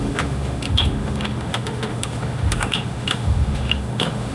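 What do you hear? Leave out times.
Small irregular plastic clicks and taps as an ink dropper bottle's cap is twisted off and the bottle is handled over an airbrush's metal paint cup, over a steady low hum.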